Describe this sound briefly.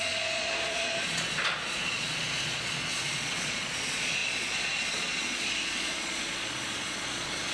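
Double-column automatic band saw (GZK4240) running and cutting through a bundle of square metal bars: a steady, loud hiss of the blade over a motor hum.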